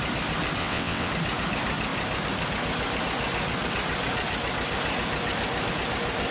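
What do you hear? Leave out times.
Old John Deere tractor running steadily under load, driving a pull-type corn picker whose elevator chain carries picked ears up into the wagon, with a dense machinery clatter.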